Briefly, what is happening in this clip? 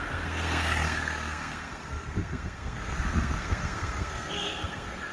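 Road traffic: a vehicle passing on the road.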